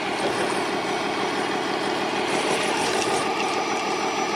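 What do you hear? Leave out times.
Electric drivetrain of a four-motor, six-wheel-drive RC semi truck whining steadily as it crawls over rocks through a shallow creek, with stream water rushing around it.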